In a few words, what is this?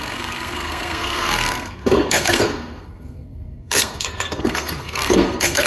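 sewing machine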